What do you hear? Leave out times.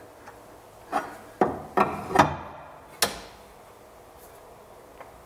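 Large open-end wrench clinking against a steel jam nut on a Panhard bar rod end as it is fitted and turned to tighten the nut.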